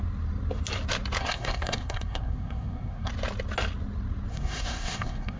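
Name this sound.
frying pan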